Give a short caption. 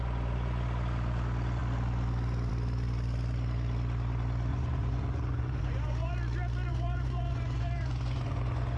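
Irrigation pump engine running steadily at an even speed just after starting, a deep constant hum.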